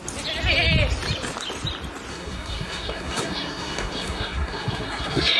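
Goat bleating twice, a wavering, quavering call about half a second in and another near the end.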